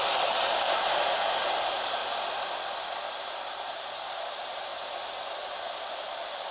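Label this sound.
CNC router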